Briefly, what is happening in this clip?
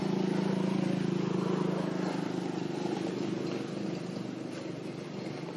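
A motor vehicle's engine running with a steady low hum.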